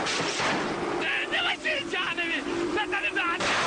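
Heavy gunfire at sea with men shouting over it; the noise changes abruptly near the end to a rushing hiss.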